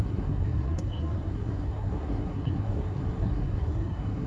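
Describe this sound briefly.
Car driving at a steady speed, heard from inside the cabin: a continuous low engine and road rumble.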